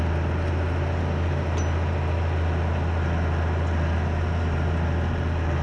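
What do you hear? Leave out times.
Allis-Chalmers 200's turbocharged six-cylinder diesel running steadily with a deep, even hum while pulling a tandem disk in field tillage, heard from the operator's seat.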